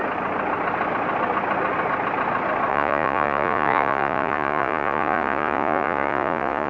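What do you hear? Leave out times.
Small diesel locomotive of a narrow-gauge beach train running steadily.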